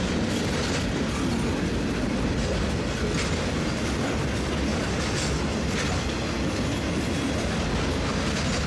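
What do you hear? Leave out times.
Freight train flatcars loaded with steel pipe rolling past: a steady rumble of wheels on rail, with occasional clicks as the wheels pass over the track.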